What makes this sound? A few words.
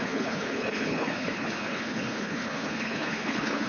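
knitting machine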